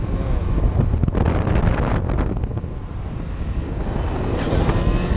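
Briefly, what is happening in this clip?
Motorcycle riding at road speed: wind roars across the microphone, and the engine note climbs and drops a few times as the bike accelerates and changes gear.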